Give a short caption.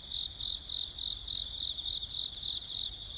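Chorus of autumn insects singing: steady high-pitched chirping from several insects at once, pulsing rapidly without a break.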